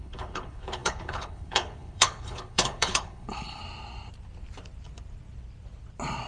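Brass caps being screwed back by hand onto the refrigerant service valves of a mini-split outdoor unit: scattered small metal clicks and ticks, with two short soft rustles about 3.5 and 6 seconds in.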